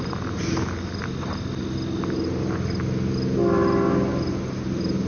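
Crickets and other insects trill steadily over the low rumble of a Union Pacific train. The locomotive's air horn fades out just after the start and sounds again for about a second, about three and a half seconds in.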